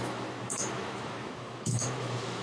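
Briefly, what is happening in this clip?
Scattered clicks of a computer keyboard and mouse.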